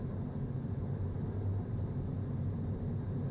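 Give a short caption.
Steady, loud rush of airflow around the LS4 glider's canopy and cockpit in flight, an even low-pitched noise that does not change.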